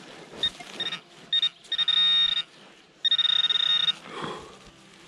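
Handheld metal-detecting pinpointer beeping in the dug hole: a few short high beeps, then two continuous warbling tones of about a second each. The probe is close to a metal target.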